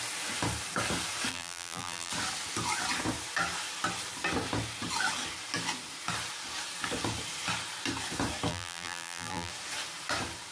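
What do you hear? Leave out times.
Raw prawns frying and sizzling in an onion-tomato masala in a kadai, with a steel ladle scraping and clinking against the pan as they are stirred.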